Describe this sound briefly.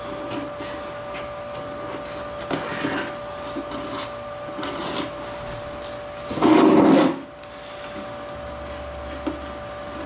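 Hand scraping and rubbing on a mold and its molded fuselage part, in short irregular strokes.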